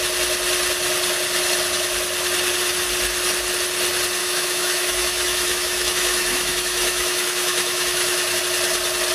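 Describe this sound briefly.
Power drill running steadily as its bit grinds into a glass bottle, with a steady hiss of water from a hose spray nozzle running over the cut to keep it cool.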